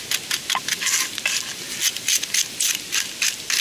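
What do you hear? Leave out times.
Knife cutting through the charred, clay-baked crust of a roast on a wooden cutting board.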